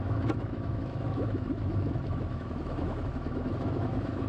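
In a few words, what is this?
outboard motor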